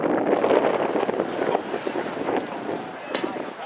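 Outdoor wind buffeting the camera microphone in a steady rush that eases off toward the end, with faint voices under it.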